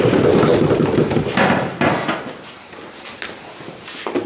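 Audience applause that dies away over about two seconds, leaving a quiet room with a couple of single knocks.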